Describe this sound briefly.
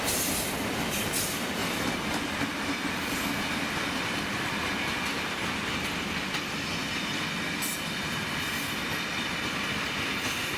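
Long freight train rolling past at speed: a steady rumble of wagon wheels with a clickety-clack over the rail joints.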